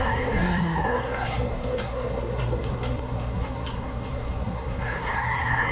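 Rooster crowing twice: one long crow dies away about one and a half seconds in, and another begins near the end.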